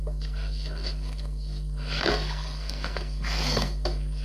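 Large cardboard model-kit box being handled as its lid is lifted off: a single knock about two seconds in, then a brief scraping rustle of cardboard, over a steady low hum.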